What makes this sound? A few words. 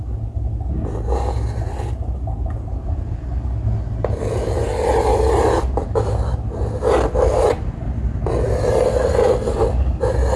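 pencil compass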